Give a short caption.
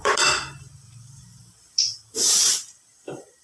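A metal spoon knocking and scraping against a steel bowl of fritter batter, in a few separate clinks.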